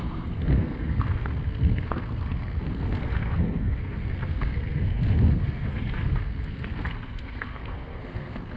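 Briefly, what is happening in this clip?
Riding wind rushing over a GoPro Hero 7 Black's microphone during a mountain-bike descent, with tyres running over rough trail and the Radon Swoop 8.0 AL mountain bike clattering over bumps in frequent irregular knocks.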